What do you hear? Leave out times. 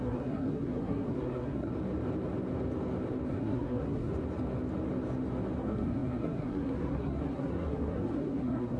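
Inside-the-cabin sound of a DHC-8 Q400's Pratt & Whitney PW150A turboprop engines and propellers running at taxi power: a steady drone with several held tones over a low rumble.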